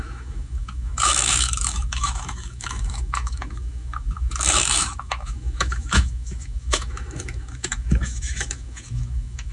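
Tape glue runner drawn along paper, two short scratchy strokes about a second and four and a half seconds in, followed by paper strips being handled and one sharp click about six seconds in.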